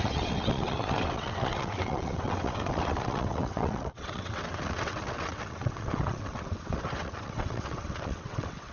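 Motorcycle ride: wind rushing over the microphone mixed with the bike's running engine and road noise, steady throughout.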